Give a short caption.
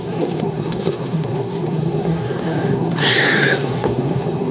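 Wheat pennies clinking against one another as hands push and pick through a pile of them on carpet.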